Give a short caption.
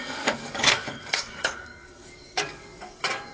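Steel cutting knives of a Claas Variant 380 RotoCut baler clinking and scraping against the metal knife bed and rotor as they are slotted in by hand. The clinks come in several bouts, with a brief metallic ringing now and then.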